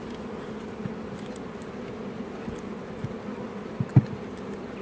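Steady hum of honeybees over the open frames of a hive. Two sharp knocks about four seconds in as the metal hive tool strikes the wooden frames.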